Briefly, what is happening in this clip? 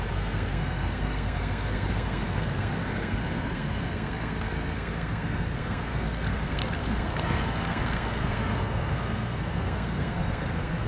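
Car interior noise while driving on an asphalt road: steady low engine and tyre rumble.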